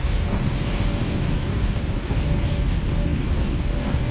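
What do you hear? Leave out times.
Steady drone of a truck's engine and tyres on a wet motorway, heard inside the cab.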